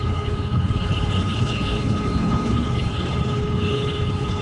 Rijeka, Croatia, Motors Noon - Motors Motors Noon Noon